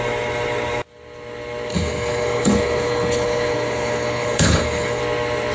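A few wooden knocks from a cabinet door being handled while its frame is wiped with a rag, the loudest about four and a half seconds in, over a steady electrical hum that cuts out briefly near the start.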